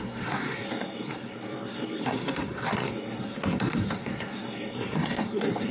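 Knife and wooden spoon scraping and tapping against a disposable aluminium foil pan while cutting and lifting out pieces of cake: a handful of short scattered clicks and scrapes, over a steady high-pitched background whine.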